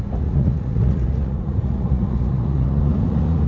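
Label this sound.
motor vehicle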